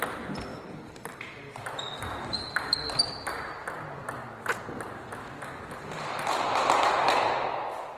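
Table tennis ball clicks on the table and paddles, with short high shoe squeaks on the hall floor between points. About two-thirds through, a swell of noise rises and fades over about two seconds, and a sharp click comes just before the end.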